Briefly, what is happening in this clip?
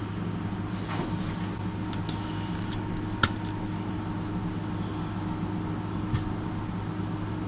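Steady low machine hum from the workshop, like a fan or motor running.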